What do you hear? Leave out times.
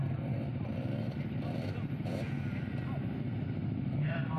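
Several trail dirt bikes idling together, a steady low engine drone, with voices over it now and then.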